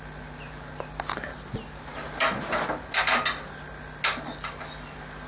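Scattered light clicks and short scrapes from the telescope tube's side bearing discs settling onto the base's side bearing knobs as the tube is handled. The busiest part comes around the middle, with one sharp click a little after.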